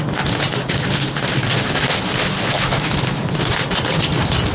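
Plastic shipping mailer crinkling as it is slit open with a box cutter, with irregular crackles and scrapes.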